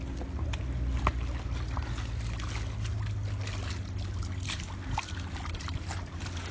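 Shallow seawater lapping and splashing on shoreline rocks, with small splashes and trickles as a plastic cup is dipped in and scooped full, over a steady low rumble.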